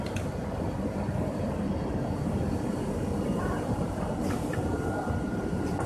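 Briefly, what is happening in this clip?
Steady rumble of workshop machinery.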